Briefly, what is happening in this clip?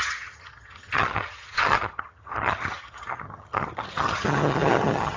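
Wind buffeting and handling noise on a handheld phone microphone aboard a moving motorcycle, coming in irregular gusts.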